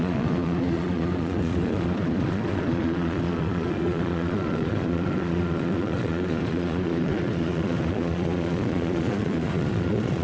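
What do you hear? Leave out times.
Freight train's covered hopper cars rolling steadily past: loud wheel rumble with the clickety-clack of wheels over rail joints.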